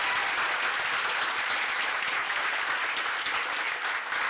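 Audience applauding, steady and loud.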